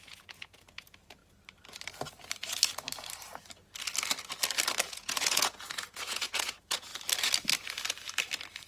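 A sheet of thin patterned paper being folded and creased flat by hand, crinkling and rustling in several bursts with quieter pauses between them.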